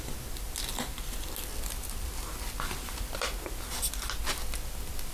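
Protective cover sheet of a diamond painting canvas being peeled back from its sticky glue layer: faint, scattered crackles and ticks, with a louder crackle near the end.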